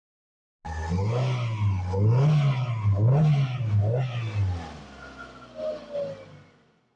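Peugeot 206's TU four-cylinder petrol engine being revved by hand at the throttle, its pitch rising and falling three times before it drops away, during a test run after a head gasket replacement.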